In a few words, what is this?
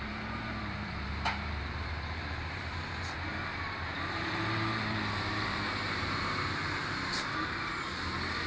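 truck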